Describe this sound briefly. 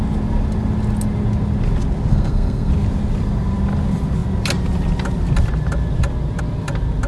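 Car engine and road noise heard inside the cabin while driving at steady speed.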